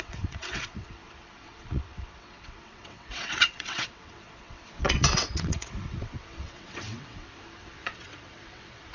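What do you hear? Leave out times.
Hand work on a wooden workbench: short scratching strokes of a pen marking wood along a steel ruler and square, with knocks and clatters as the metal square and thin wooden strips are handled and set down.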